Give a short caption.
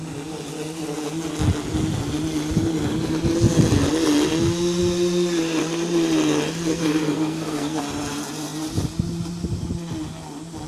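Remote-controlled lawnmower's motor running with a steady whine that dips in pitch a few times, as when the blade takes on load, with bursts of rough clatter as it works the grass.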